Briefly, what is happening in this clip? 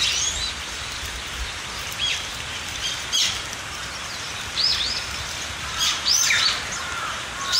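Small birds chirping and singing, with many short high calls scattered throughout, over faint steady outdoor background noise.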